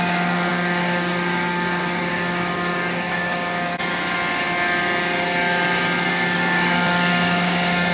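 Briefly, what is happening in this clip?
Okuma Multus B400-W CNC lathe running under power: a loud, steady hum from its pumps, motors and cooling fans, with one strong low tone and a stack of higher tones above it.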